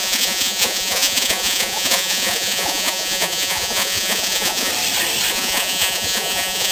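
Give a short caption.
Bulleid West Country class steam locomotives standing in steam, hissing steadily.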